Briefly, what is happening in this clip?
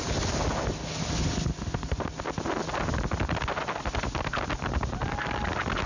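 Wind buffeting the microphone hard, over the rush and splash of choppy water around a small inflatable boat under way.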